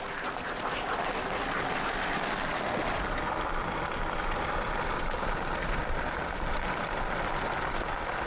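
Gravel crunching and rattling under the wheels of a dog-training cart and the paws of a husky team running along a gravel track: a rough, even noise full of small clicks that turns less hissy about three seconds in.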